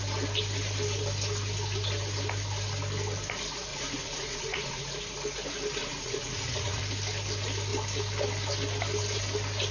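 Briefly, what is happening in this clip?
A kitchen knife cutting through tempe and tapping the wooden cutting board in sharp, irregular taps, over a steady rushing hiss in the background.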